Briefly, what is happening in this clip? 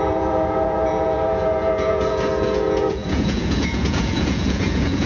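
Amtrak GE P42 Genesis passenger locomotives passing at speed and sounding their multi-chime air horn.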